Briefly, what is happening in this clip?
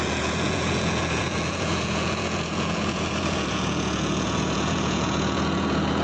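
Sonalika DI 50 tractor's diesel engine running steadily under load while it drives a rotary tiller through wet field soil.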